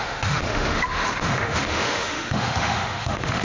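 Volleyballs being struck and bouncing on a gym floor: about five sharp thuds echoing through the hall over a steady background din.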